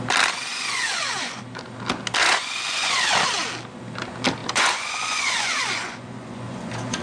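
Cordless drill driving out the bolts of a hydraulic motor's end plate: three short loud bursts, each followed by a whine that falls away in pitch.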